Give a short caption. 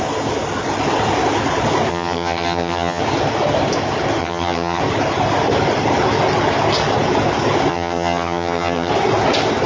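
Steady rushing noise with a low hum underneath, the ambient sound of a truck-stop fuel island, with a few faint ticks.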